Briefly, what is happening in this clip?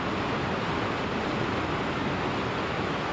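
Steady, loud rush of a big whitewater rapid: river water pouring through rocks and breaking waves, an even noise that does not change.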